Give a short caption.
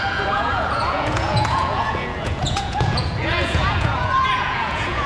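Dodgeballs thudding and bouncing on a gym court, with players shouting and calling across the court, echoing in a large hall.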